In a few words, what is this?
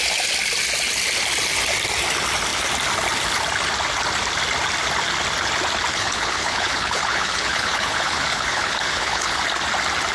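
stream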